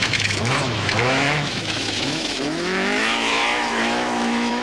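Rally car engines revving hard on a gravel special stage, the pitch dipping and rising through gear changes over the sound of stones spraying from the tyres. About halfway through, a second car's engine climbs steadily in pitch under full acceleration and holds high near the end.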